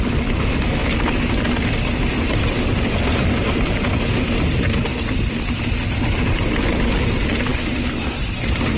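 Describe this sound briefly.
Wind rushing over the microphone and tyres rolling on a dirt trail as a hardtail mountain bike descends at speed, with the bike rattling and knocking over bumps now and then.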